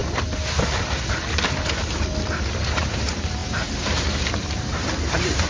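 Nylon fabric of a Kovea pop-up changing tent rustling and crinkling in scattered short bursts as it is handled on the ground to be folded, over a steady low wind rumble on the microphone.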